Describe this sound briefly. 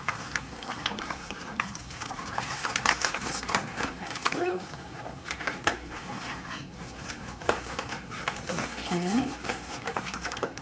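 Hook-and-loop (Velcro) strip being pressed closed along the edges of a softbox's fabric diffusion panel: an irregular run of small crackles and rasps, with fabric rustling.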